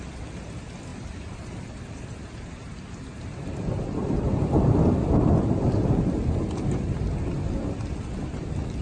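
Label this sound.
thunder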